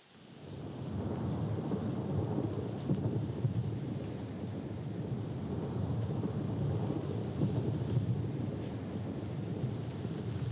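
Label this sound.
thunderstorm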